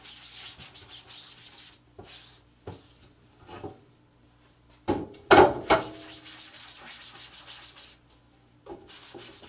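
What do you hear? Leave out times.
Damp sponge rubbing a silkscreen's mesh in quick strokes, washing the drawing fluid out while the screen filler stays behind.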